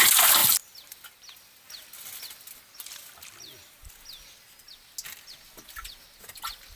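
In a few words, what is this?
water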